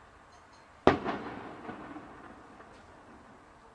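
Aerial firework shell bursting: one sharp bang about a second in, followed by a rumbling echo that fades over the next couple of seconds, with a few faint pops after it.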